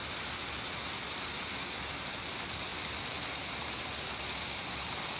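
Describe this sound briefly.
Lawn sprinklers spraying water over grass, a steady hiss of falling spray like rain.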